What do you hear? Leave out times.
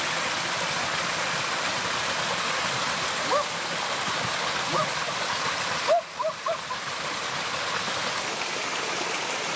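Steady rush and splash of a small waterfall pouring into a rocky stream pool.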